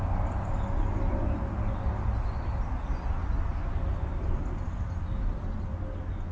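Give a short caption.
Steady outdoor ambience: a low rumble with a faint steady hum and occasional faint high chirps that may be birds.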